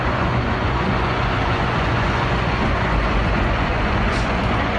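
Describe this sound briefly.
Diesel engines of Scania tractor units running as they drive slowly past one after another.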